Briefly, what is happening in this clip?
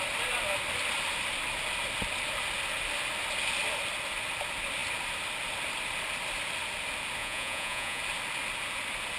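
River water rushing steadily over a rocky cascade, an even unbroken rush of white water.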